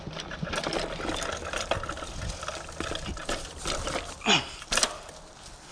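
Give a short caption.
Mountain bike rolling along a dirt trail: tyres running over dirt and leaf litter, with the chain and frame rattling and sharp knocks as it hits bumps.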